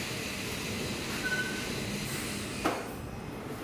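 R46 subway train running slowly into the station and coming to a stop, with a short high tone about one and a half seconds in. A sharp sound comes just before the train stands still, and the running noise drops after it.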